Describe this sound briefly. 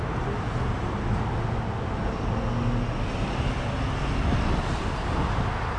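Car driving in city traffic: a steady low rumble of road and wind noise.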